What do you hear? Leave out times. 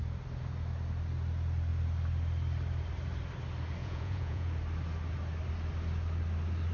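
Street traffic: a steady low engine rumble with vehicles passing along the road.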